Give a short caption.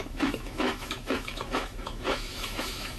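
A person chewing a mouthful of sweet ration biscuit close to the microphone.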